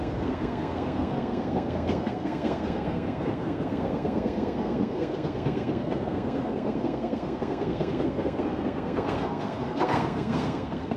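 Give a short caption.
Freight train cars of a CSX mixed freight rolling past on the rails, loud and steady.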